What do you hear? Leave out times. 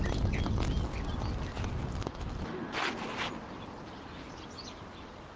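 Thin flatbread cooking on a hot iron griddle over a wood fire: a steady low hiss with scattered small crackles.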